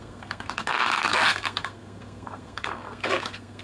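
Felt-tip marker rubbing on an inflated latex balloon as a black area is coloured in. It makes a dense scratchy rubbing for about a second and a half, then a couple of short strokes near the end.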